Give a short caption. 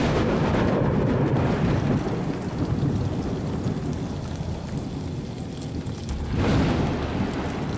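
Thunderstorm.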